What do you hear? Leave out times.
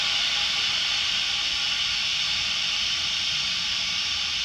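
Steady hiss of a fire-suppression discharge into a test enclosure, slowly fading as the small fires inside go out.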